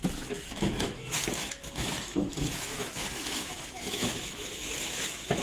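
Clear plastic packaging bag crinkling and rustling in irregular bursts as hands pull it off a printer, with one sharper knock about five seconds in.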